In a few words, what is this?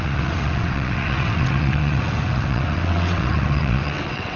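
tractor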